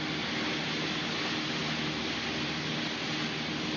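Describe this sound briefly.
Twin piston engines and propellers of a light twin running steadily at high power in the climb-out after a go-around, heard inside the cabin as an even drone with a thin high whine above it.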